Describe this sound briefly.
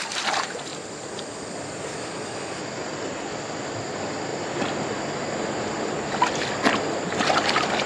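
Shallow water sloshing and splashing over a steady wash of running water.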